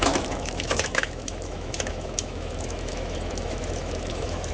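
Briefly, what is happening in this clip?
Outdoor AC condenser unit running, its fan on and the compressor not starting, a steady low hum under a continuous wet patter of water. The technician hopes the fault is only a failed capacitor.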